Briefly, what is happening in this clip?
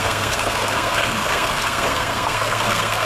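Shallow brook running steadily over rocks and pebbles, with water breaking white over a rock in a small riffle.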